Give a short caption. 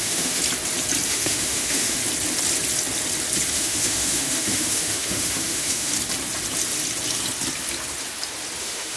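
Steady rain falling on a wet, puddled walkway, drops splashing into standing water with a few faint ticks.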